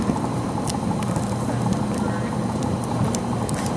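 Campfire crackling: scattered sharp pops and snaps over a steady hiss.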